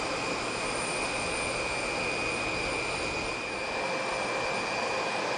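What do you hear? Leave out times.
Steady whine and rush of jet engines, a high tone holding level throughout.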